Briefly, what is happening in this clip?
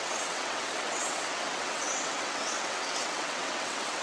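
Steady, even rushing hiss of forest ambience with no monkey calls.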